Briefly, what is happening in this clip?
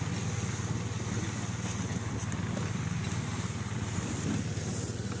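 Snowmobile engine running at a steady speed while riding, with wind rushing over the microphone.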